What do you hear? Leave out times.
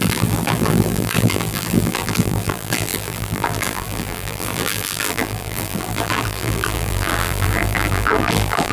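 Scattered clicks, knocks and rattles of hands working at the plastic seat-belt trim cover on a Toyota Land Cruiser's door pillar.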